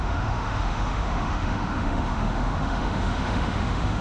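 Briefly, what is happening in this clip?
Steady city street traffic noise, a dense wash of passing vehicles.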